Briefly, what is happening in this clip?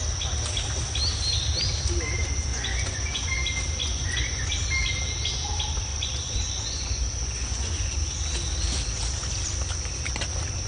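Outdoor ambience: a steady high-pitched insect drone with scattered short bird chirps, faint clicks and a low rumble.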